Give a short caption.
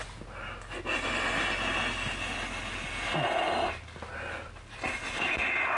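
A soft silicone hippo-shaped balloon being blown up by mouth through its tail: a series of long, noisy blows of air, some with a wavering squeak, broken by short pauses for breath.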